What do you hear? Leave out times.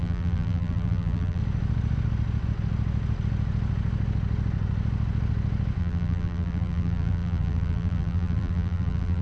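KTM 790 Duke's parallel-twin engine idling steadily while stopped.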